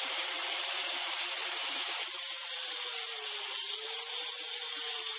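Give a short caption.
Bench grinder running with a polycarbonate mirror sheet being ground against its wheel: a steady motor hum that sags in pitch as the plastic is pressed in and climbs back as it is eased off, under a harsh grinding hiss.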